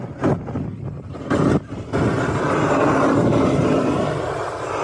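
A couple of sharp knocks, then from about two seconds in the steady rushing roar of a hand-held gas torch burning, its flame aimed at a car headlight housing.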